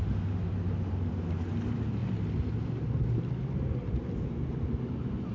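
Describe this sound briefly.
An engine running at a steady speed.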